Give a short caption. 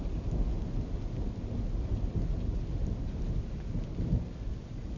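Steady rain hissing on water and foliage.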